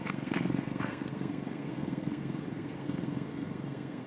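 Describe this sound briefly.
Orange tabby cat purring, a low rhythmic purr that swells and eases with each breath.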